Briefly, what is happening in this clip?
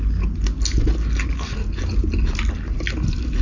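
Crisp papad crunching as it is bitten and chewed, with many sharp, irregular crunches alongside wet chewing.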